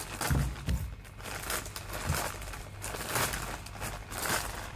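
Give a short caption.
Plastic courier mailer bag and plastic wrapping being pulled open and crinkled by hand: repeated irregular rustles, with a few dull bumps from handling.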